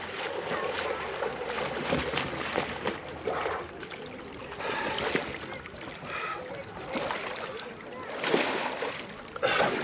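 Water splashing and sloshing irregularly as a person wades into cold water, with louder splashes near the end.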